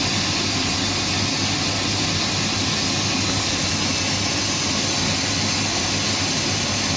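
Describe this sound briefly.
Kogan front-loading washing machine on a quick wash: the drum motor hums steadily while the wet load tumbles with small knocks.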